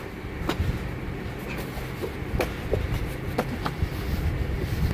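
Two people grappling in gis on foam mats: fabric rustling and shuffling with a few sharp slaps or knocks, the loudest about two and a half seconds in.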